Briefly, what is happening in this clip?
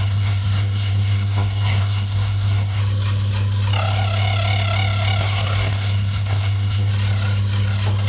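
Electric motor driving the belt-driven cutter of a homemade harmonica reed milling machine, running with a steady hum. A higher, wavering whine comes and goes several times as the cutter cuts into the clamped brass reed blank.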